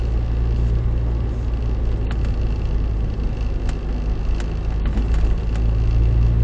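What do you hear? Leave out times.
Car engine and road noise heard inside the cabin.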